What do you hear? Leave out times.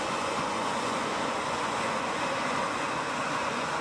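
Boeing 737 BBJ's CFM56-7 turbofan engines running at taxi power.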